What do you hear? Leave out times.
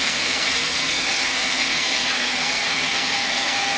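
Band sawmill running steadily, its vertical blade cutting lengthwise through a large log.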